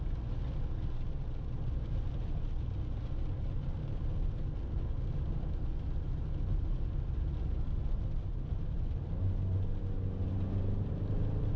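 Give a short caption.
Peugeot Boxer van driving on a wet road, heard from inside the cab: a steady low engine and road rumble with the hiss of tyres on wet tarmac.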